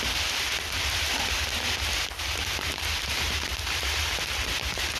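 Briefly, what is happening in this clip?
Steady rain falling on forest foliage: an even hiss with many scattered drops ticking throughout.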